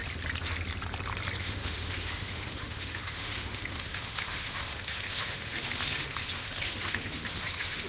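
Water churning and trickling with fine crackles at the surface of a densely packed, bubbling holding tank of monosex tilapia fry, over a low steady hum.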